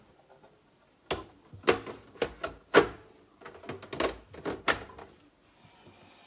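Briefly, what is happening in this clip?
Clicks and knocks of hands working at a Nespresso Lattissima coffee machine.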